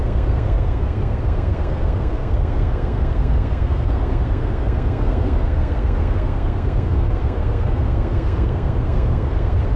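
Large river waterfall rushing steadily: a dense, even noise with a heavy low rumble.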